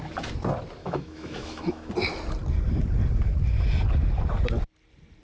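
Knocks and bumps of handling on the deck of a small fibreglass fishing boat, then a loud low rumble of wind buffeting the microphone for about two seconds that cuts off suddenly.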